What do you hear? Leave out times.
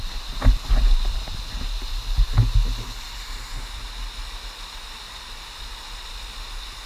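Steady rush of flowing water, a creek or small waterfall.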